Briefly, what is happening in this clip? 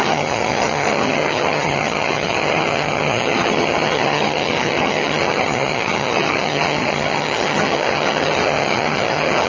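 Heavy rain and floodwater rushing down a rocky hillside and across a road in a steady, unbroken rush of water.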